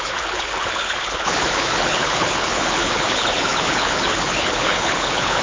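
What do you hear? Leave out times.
Running water of a stream or small waterfall, a steady, unbroken rush.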